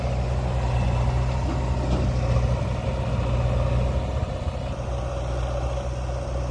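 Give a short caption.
Diesel engines of a JCB 3DX backhoe loader and a tractor running steadily, the engine note shifting a few times.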